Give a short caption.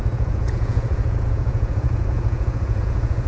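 Motor scooter idling while stopped, a steady low rumble, with traffic passing on a wet road.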